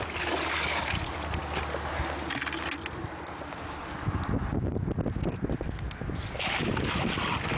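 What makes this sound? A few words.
ice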